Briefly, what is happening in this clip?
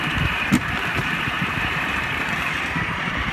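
Rail trolley rolling along a railway track: a steady grinding rumble of its wheels on the rails, with a few sharp clicks along the way.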